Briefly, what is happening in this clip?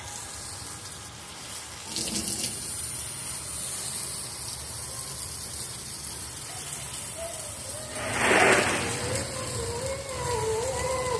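A dog on the other side of a wooden fence whining.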